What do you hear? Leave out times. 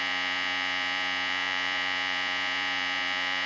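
Electric hair clippers running with a steady, unchanging buzz.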